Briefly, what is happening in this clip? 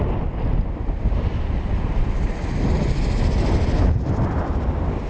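Wind buffeting the microphone over the rush of water along a sailing yacht's hull as it moves through choppy water. The noise is steady and loud, rising and falling slightly with the gusts.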